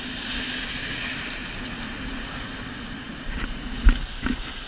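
Sea surge washing and breaking over rocks, with wind on the microphone. Near the end come a few sharp knocks, the loudest about four seconds in.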